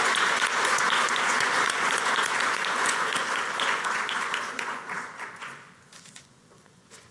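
Audience applauding, dense clapping that dies away about five and a half seconds in, leaving only a few faint scattered knocks.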